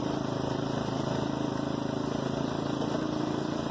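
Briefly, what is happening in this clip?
Four-wheeler (ATV) engine running steadily as it drives along at an even pace.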